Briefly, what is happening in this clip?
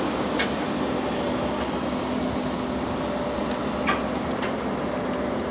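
Steady rushing wind noise on the microphone.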